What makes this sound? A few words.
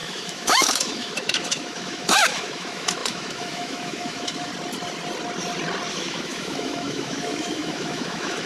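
impact wrench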